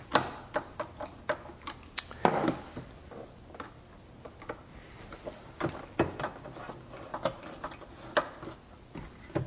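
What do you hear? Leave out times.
Hand screwdriver turning screws into the plastic control valve housing of an Aquamaster water softener, reattaching the brine piston assembly.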